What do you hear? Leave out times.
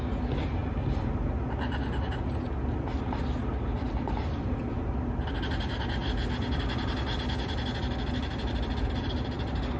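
A drawing tool rubbing and scratching across sketchbook paper while sketching.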